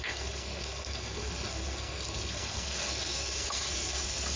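Sliced onions and green chillies frying in hot oil in a nonstick pan, a steady sizzle that grows louder near the end as a silicone spatula stirs them. A short tap about a quarter second in.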